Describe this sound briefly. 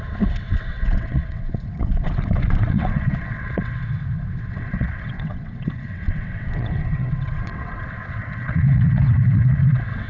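Seawater sloshing and gurgling around a camera in an underwater housing as it bobs in and out of the surface, with a steady hum.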